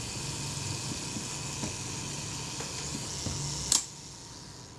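Self-timer of a Kodak Retina IIIc running down with a steady whirr, its freshly replaced retard gear train running nicely. It ends about four seconds in with one sharp click as the shutter fires.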